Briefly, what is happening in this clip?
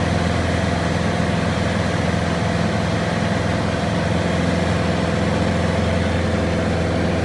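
Steady drone of a light propeller aircraft's piston engine heard from close by, a constant low hum with overlaid engine tones and airflow hiss that holds the same level throughout.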